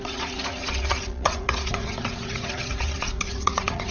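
Chopsticks stirring minced pork and celery wonton filling in a stainless steel bowl: a continuous wet churning with frequent irregular clicks of the sticks against the metal.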